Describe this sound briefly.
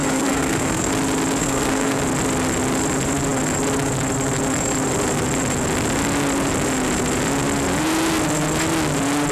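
Motor and propeller of an FPV model aircraft heard through its onboard camera.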